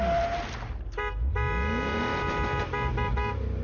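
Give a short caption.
A car horn honking in a series of toots, one long blast and several short ones, over the low running of an engine.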